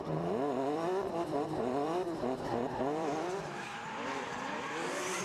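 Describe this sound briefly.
BMW drift cars, an E36 with a turbocharged S54 straight-six and an E30 with a 4.6-litre V8, revving hard and bouncing up and down the rev range while drifting, with tyre squeal.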